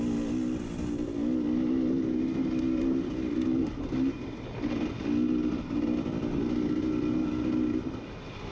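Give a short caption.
Dirt bike engine running under constantly changing throttle, the revs rising and falling as it rides over rough trail.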